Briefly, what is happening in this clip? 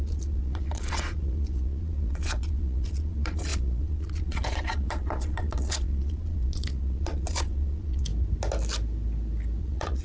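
Irregular small clicks and taps of a clear plastic mould tray being handled as clay pieces are popped out of its cavities, a few taps sharper than the rest, over a steady low hum.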